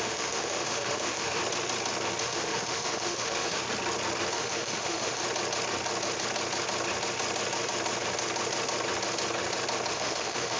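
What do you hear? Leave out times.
Teletype Model 15 teleprinter printing continuously: a fast, steady clatter of typebars striking the paper, over a steady hum.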